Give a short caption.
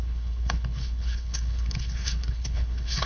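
Computer keyboard and mouse clicks, single taps with irregular pauses between them, over a steady low hum.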